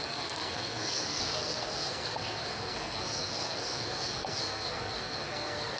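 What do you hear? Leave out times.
Steady high-pitched insect chorus with a pulsing trill, over a hiss of outdoor background noise.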